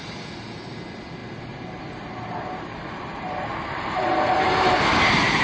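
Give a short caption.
Electric trains passing through a Northeast Corridor station at speed.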